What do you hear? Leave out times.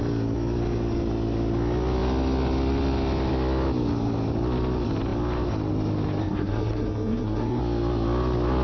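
Off-road motorcycle engines running, their pitch rising and falling as they rev.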